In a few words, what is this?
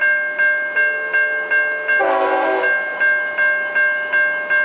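train horn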